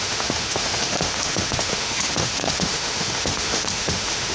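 Rain falling steadily, with individual drops ticking sharply at irregular moments over the hiss.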